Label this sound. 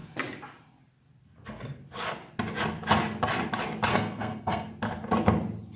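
meat grinder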